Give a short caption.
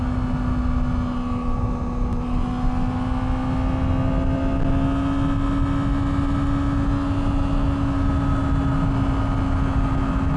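Sport motorcycle's engine at high rpm at highway speed.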